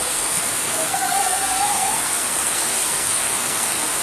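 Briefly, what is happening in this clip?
Steady rain falling, an even hiss throughout, with a few faint wavering calls or voices over it now and then.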